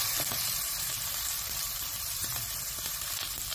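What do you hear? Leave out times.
Halved sausages sizzling steadily in a non-stick frying pan, with a few light knocks of a wooden spatula as they are turned.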